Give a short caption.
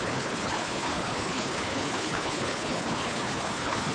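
A fast mountain river rushing, a steady, unbroken sound of churning water.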